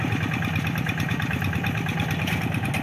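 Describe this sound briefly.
Single-cylinder diesel engine of a Kubota two-wheel walking tractor running steadily with an even, rapid firing beat while plowing a flooded rice paddy.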